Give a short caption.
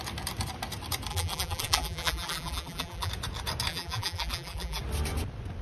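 Hand sanding of a school bus's painted steel roof with folded sandpaper.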